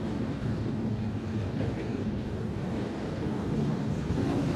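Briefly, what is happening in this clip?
Double-stack intermodal container well cars of a freight train rolling past at close range: a continuous rumble and clatter of steel wheels on rail, swelling louder a few times.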